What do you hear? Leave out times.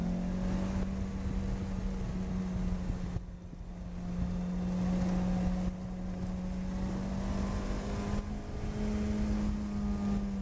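Lotus Elise's four-cylinder engine heard from inside the cockpit at track speed.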